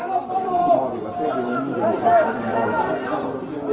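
Several people talking over one another near the microphone: steady spectator chatter at a football match.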